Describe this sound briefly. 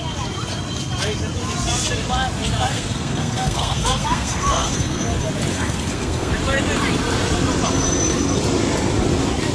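Busy street ambience: several people talking in the background over a steady low rumble of road traffic.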